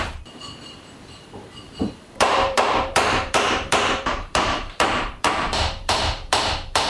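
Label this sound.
hammering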